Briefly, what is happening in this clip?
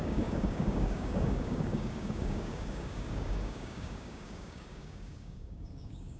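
Rolling thunder over steady heavy rain.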